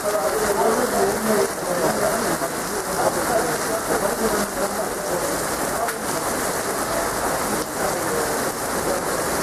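Heavy rain pouring down steadily onto paved street and pavement, a dense, even hiss of splashing drops.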